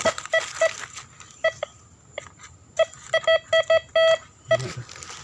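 Metal detector beeping over a dug hole in the soil. Short single beeps come here and there, then a quick run of about six beeps halfway through, the last held a little longer. This is the detector's signal that metal is in the soil under the coil.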